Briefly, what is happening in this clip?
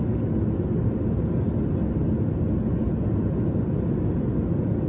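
Steady cabin noise inside a Boeing 737 MAX 9 airliner in flight: a constant loud rumble of airflow and engines, with a faint steady hum.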